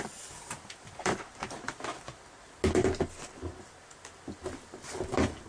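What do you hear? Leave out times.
Hard plastic toy stroller parts knocking and clicking together as they are handled and clipped into place: irregular sharp clicks and knocks.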